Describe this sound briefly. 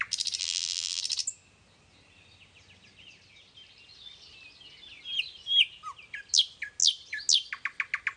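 A nightingale singing: four loud phrases with short pauses between them. Each phrase opens with a few separate whistled notes, speeds into fast repeated notes, and ends in a rapid dry rattle.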